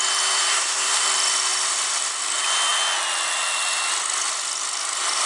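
Kobalt 24V brushless hammer drill driving a masonry bit into a brick wall, running steadily without a break.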